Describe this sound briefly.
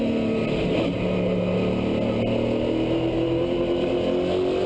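Super truck's V8 race engine heard from inside the cab at speed.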